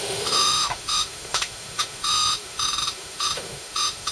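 Model locomotive's motor, driven by a new DCC decoder, whining in short irregular spurts that cut in and out about ten times as it moves; the stuttering is the sign of dirty wheels losing contact with the rails, which the owner calls a little cruddy.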